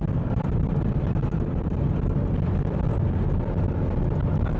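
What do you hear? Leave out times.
Engine and road noise inside the cabin of an old taxi being driven fast, a steady low rumble.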